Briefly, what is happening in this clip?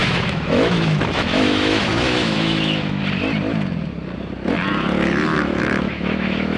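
Motocross bike engine heard loud and close from the rider's own bike, revving up and dropping back over and over as it accelerates and slows around a dirt track.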